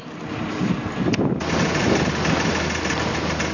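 A sailboat's rebuilt inboard diesel engine running steadily under way, a low even hum, with wind buffeting the microphone.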